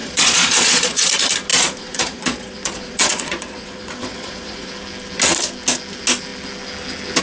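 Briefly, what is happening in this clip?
Meccano marble machine running.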